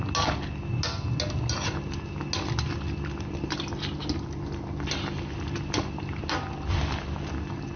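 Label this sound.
spatula in wok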